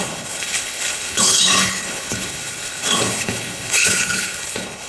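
A metal spatula stirring and scraping poha with scrambled egg and vegetables around a stainless steel kadai, over a low sizzle of frying. A few separate scraping strokes, the loudest about one and a half seconds in.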